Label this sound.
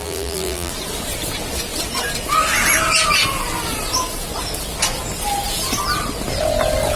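dove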